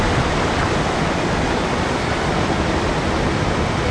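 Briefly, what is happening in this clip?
Steady roar of a tall waterfall: a loud, even rush of falling water.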